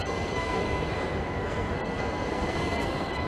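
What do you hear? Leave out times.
Electric passenger trains running along a station platform.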